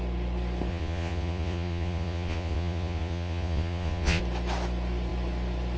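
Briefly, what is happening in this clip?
Steady low electrical hum at an even level.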